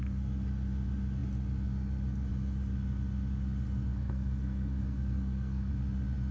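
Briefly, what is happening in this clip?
Steady low mechanical hum of machinery running, with a few light clicks and knocks of handling along the way.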